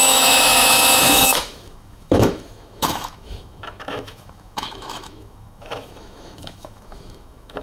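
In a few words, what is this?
cordless drill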